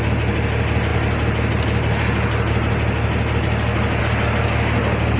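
Tata diesel truck engine idling with a steady low hum, heard from inside the cab.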